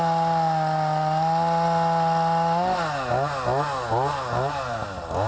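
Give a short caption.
Ryobi 38cc two-stroke gas chainsaw running at full throttle while cutting through a fallen tree branch. Its pitch dips as the chain bites into the wood and swings up and down as it is revved between cuts.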